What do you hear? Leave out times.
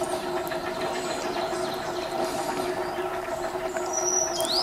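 A faint, steady low hum throughout.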